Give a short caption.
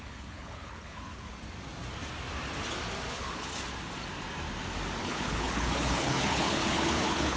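A city bus drives past close by.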